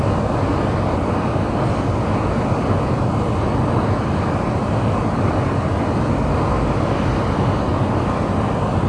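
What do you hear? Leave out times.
Steady ambient noise of an underground metro station platform: a continuous low hum with no distinct events.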